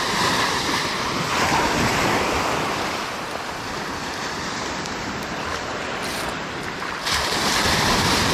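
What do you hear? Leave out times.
Low surf washing up and back on a sandy beach, with wind on the microphone.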